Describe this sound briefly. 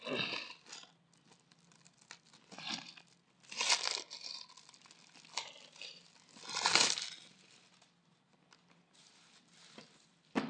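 Clear plastic shrink-wrap being picked at and torn off a cardboard wafer box by hand.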